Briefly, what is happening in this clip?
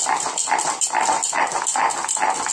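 Stone pestle (nora) rolled rapidly back and forth over a flat grinding stone (shil), grinding mustard seed, poppy seed and coconut into a paste.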